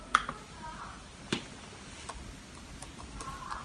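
A few sharp, isolated clicks from a laptop's touchpad and keys, the first, about a third of a second in, the loudest; otherwise near silence.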